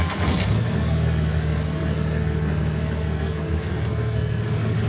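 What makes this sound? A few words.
vehicle engine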